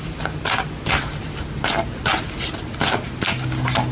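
A deck of tarot cards being shuffled by hand: short, irregular card clicks and slaps, about two a second.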